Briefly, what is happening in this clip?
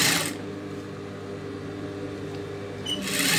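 Industrial sewing machine stitching in runs.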